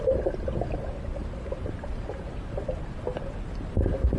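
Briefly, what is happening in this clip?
Water sloshing and gurgling over a low rumble.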